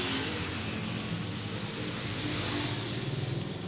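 A motor vehicle engine running steadily with slight shifts in pitch, over a constant hiss.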